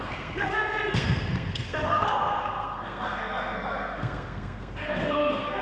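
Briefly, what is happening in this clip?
Players' shouts and calls over the thuds of a futsal ball being kicked and bouncing on a hard indoor court, echoing in a large sports hall.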